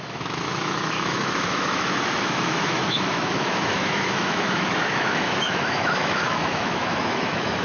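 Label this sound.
level crossing alarm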